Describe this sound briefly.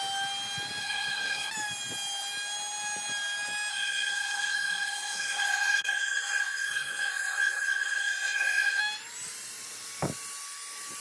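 Compact electric trim router running with a high whine. Its pitch drops and holds lower while the bit cuts along the edge of a hardwood tabletop, and rises again when the bit runs free, several times over.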